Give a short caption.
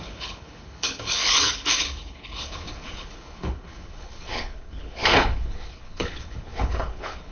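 Workbench handling noises: wood and metal rubbing and scraping as a circular-saw edge guide, steel rule, tape measure and saw are positioned, with irregular knocks and clicks. No saw motor is running.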